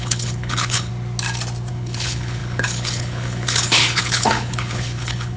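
Metal kitchen tongs clicking and clinking against a frying pan and plate as fried fish fillets are set into the tomato sauce, with a louder clatter about four seconds in. A steady low hum runs underneath.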